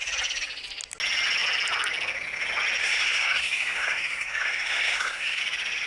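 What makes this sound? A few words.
frog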